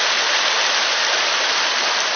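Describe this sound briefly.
Steady rush of a shallow, rocky river's water.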